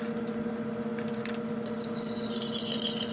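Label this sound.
microwave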